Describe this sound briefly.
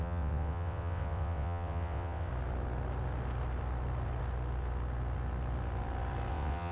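Paramotor's backpack engine and caged propeller running steadily in flight: a continuous drone made of a stack of steady tones.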